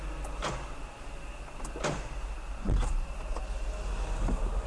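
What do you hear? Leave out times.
Sharp clicks of a Jaguar's interior door lock buttons and door handle, five in all.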